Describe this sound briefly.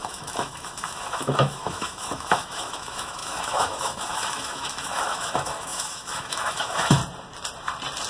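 A rolled diamond-painting canvas is unrolled and smoothed flat by hand, its stiff coated surface rustling and crinkling irregularly, with a few sharper snaps.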